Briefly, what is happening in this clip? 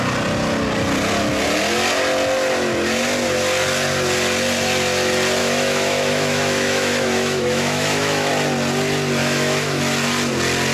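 Lifted Chevrolet Silverado pickup on oversized mud tires pushing through deep mud with its engine held at high revs. The pitch wavers and dips briefly now and then as the spinning tires bog and catch, over the splash of thrown mud.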